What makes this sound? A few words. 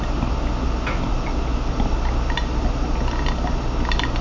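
kitchen handling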